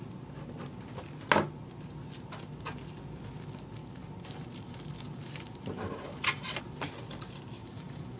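Hands handling a tissue-paper sewing pattern on a cutting mat: light rustling and taps, with one sharp click about a second in and a few lighter ticks near the end, over a steady low hum.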